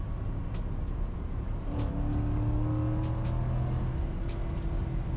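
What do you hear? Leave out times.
Ford F-150's 5.0 L Coyote V8 accelerating, heard from inside the cab.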